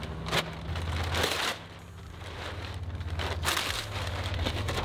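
Foil shipping wrap crinkling and rustling as it is pulled off a crated machine, in several bursts, over a low steady hum.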